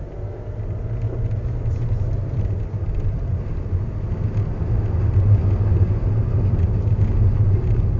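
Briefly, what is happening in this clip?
Car driving on a road: a low, steady rumble of engine and tyres.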